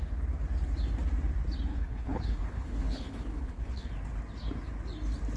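A flock of racing pigeons: soft cooing and wing movement, with a sharp tap about two and a half seconds in. Over it, short high falling chirps from a bird repeat about twice a second.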